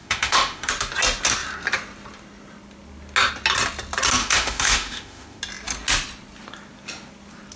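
Densmore No. 4 typewriter's metal mechanism clicking and clacking as it is handled. A quick run of sharp clicks comes in the first two seconds, another from about three to five seconds in, and a single click about six seconds in.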